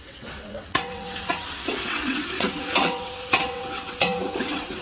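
A metal ladle stirring sliced onions and whole dry spices frying in ghee in a large metal pot. Sharp scrapes and knocks, about two a second, set the pot ringing over a sizzle that grows louder about a second in.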